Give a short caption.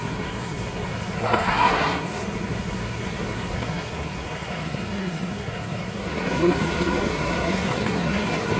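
John Deere 4100 compact tractor's three-cylinder diesel engine running steadily as the tractor is driven.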